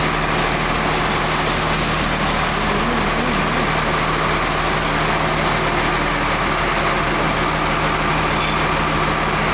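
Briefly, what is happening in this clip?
Rear-loader garbage truck's diesel engine running steadily.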